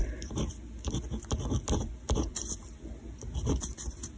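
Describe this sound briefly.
Pen writing on paper: faint, irregular scratching strokes and light taps of the tip.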